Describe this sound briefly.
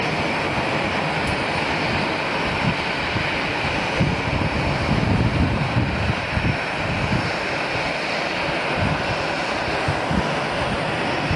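Boeing 737-300's two CFM56-3 turbofan engines at takeoff thrust, a steady jet roar through the takeoff roll, lift-off and climb-out.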